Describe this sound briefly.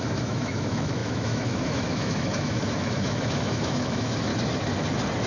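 Swaraj 8100 EX combine harvester running steadily as it cuts and threshes wheat.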